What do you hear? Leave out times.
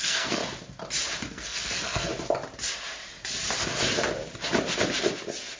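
Chopped apple pieces tossed and stirred by hand in a plastic bowl to coat them in sugar, cinnamon and flour: an irregular run of rustling, shuffling scrapes.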